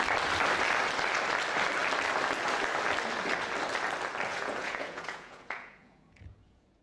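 Audience applauding, many hands clapping at once, fading away about five and a half seconds in.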